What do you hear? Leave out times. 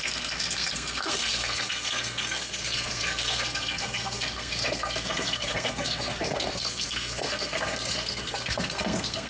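Garlic and white onion sizzling in hot oil in a stainless steel pot, with a few sharp clicks.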